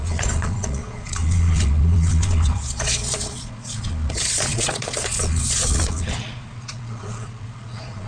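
Paper pamphlets being handled and unfolded, rustling and crinkling in short, irregular crackles over a low rumble.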